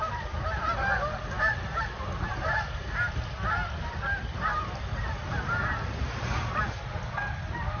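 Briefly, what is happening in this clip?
A flock of geese honking: many short, overlapping calls.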